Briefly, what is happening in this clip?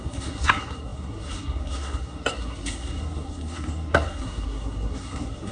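A plastic spoon stirring a chunky, mayonnaise-dressed tuna salad in a glass mixing bowl, with the spoon clicking and scraping against the glass a few times.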